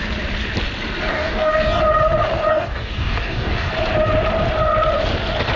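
Wind rushing over the camera microphone and rumble from a mountain bike rolling over rough ground. Twice a steady high squeal rises over it and holds for a second or so.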